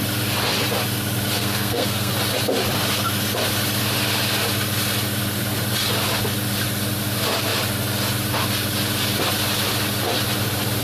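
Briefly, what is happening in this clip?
A steady low electrical hum, with irregular short soft clicks and knocks scattered through it.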